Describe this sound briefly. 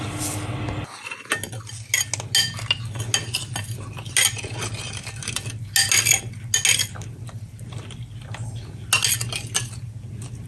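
A metal spoon stirring a thick oil-based dressing in a ceramic bowl, clinking against the bowl's sides in a long run of sharp clinks.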